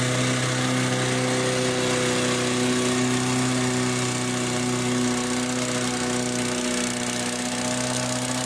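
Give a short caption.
Small lawn mower engine on a homemade mower bike, running.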